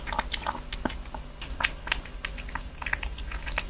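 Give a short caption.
Kitten chewing and biting chunks of raw meat: a steady run of quick, irregular clicks.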